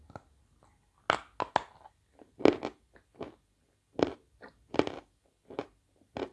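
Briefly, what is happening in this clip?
A mouthful of dry Svetogorye chalk being bitten and chewed.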